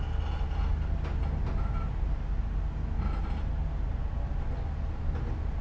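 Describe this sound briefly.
Steady low rumble of a locomotive-hauled passenger train.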